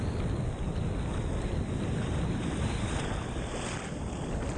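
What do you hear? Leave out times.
Rough surf breaking and foaming around the microphone at water level, a loud continuous rush of churning water, with wind buffeting the microphone.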